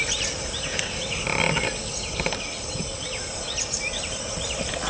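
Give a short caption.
Wild forest ambience at a low level. A steady high-pitched insect drone runs under scattered short bird chirps, with a few sharp faint clicks.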